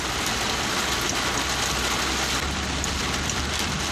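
Heavy rain hissing steadily, with a vehicle's engine running in a low, steady hum while it drives along a wet road.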